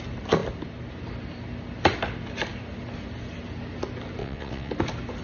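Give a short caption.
Fingers working open a cardboard product box: a handful of sharp taps and scrapes of hands and flaps on cardboard, spread unevenly.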